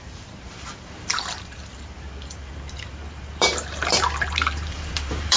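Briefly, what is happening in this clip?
Caramelized fish sauce dripping and being poured into a ceramic bowl.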